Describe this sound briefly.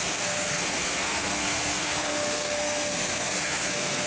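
Automatic bottle handle ring applicator and its conveyor line running: a loud, steady machine whir and hiss.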